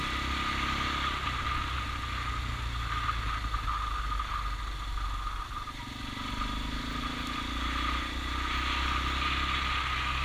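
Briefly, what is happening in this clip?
Motorcycle engine running steadily under way, with road and wind noise. The engine note shifts now and then as the speed changes.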